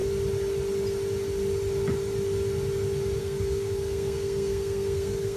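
A faint, steady hum on one pitch, with a low rumble beneath it and a single light click a little over one and a half seconds in.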